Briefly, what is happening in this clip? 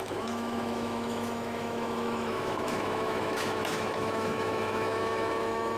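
Franke automatic coffee machine running as it makes a drink, dispensing coffee into a paper cup.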